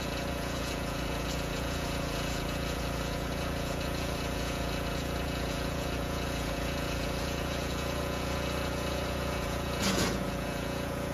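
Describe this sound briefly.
DR K28 Pro log splitter with its small gasoline engine running steadily.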